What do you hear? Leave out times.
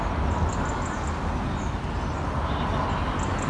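Birds chirping now and then over a steady low background rumble.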